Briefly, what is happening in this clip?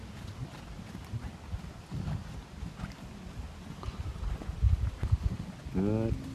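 Horses' hoofbeats on the sand arena footing.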